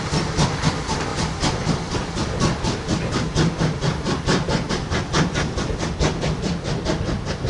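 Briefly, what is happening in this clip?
C11 2-6-4T tank steam locomotive passing with Yo 8000 brake vans, its exhaust beating in a quick, even rhythm over steam hiss and the rumble of wheels on rail.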